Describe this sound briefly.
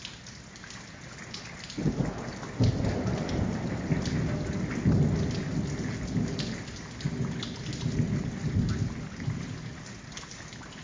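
Thunderstorm: rain pattering steadily while thunder rolls.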